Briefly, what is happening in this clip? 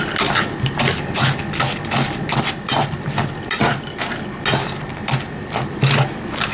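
A fork stirring and scraping a crumbly mix of mashed salmon and crushed rusks in a stainless steel bowl.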